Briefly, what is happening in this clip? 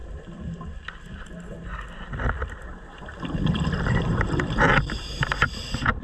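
A scuba diver's regulator breathing, heard underwater. Bubbling exhalations come in waves.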